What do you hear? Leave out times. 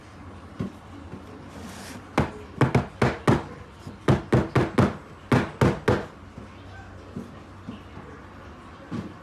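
Silicone spatula scraping thick whipped body butter out of a plastic jug into a jar, with soft scattered clicks and knocks.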